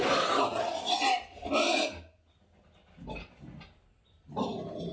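A sow squealing loudly for about two seconds as she is given an injection in the neck, then a shorter, quieter call near the end.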